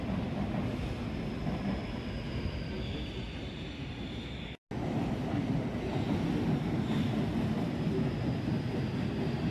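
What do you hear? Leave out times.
CPTM electric commuter trains running past the platform: a steady rumble of wheels on rails with clickety-clack over the joints.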